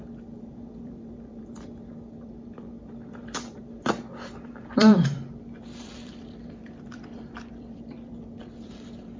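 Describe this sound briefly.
Close-up chewing of a mouthful of bacon cheeseburger.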